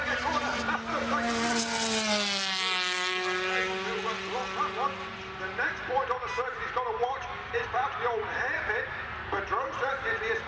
125cc motorcycle race ... part two ... Starkeys ... Donington Park ... the race and associated noise ... Sony ECM 959 one point stereo mic to Sony Minidisk ...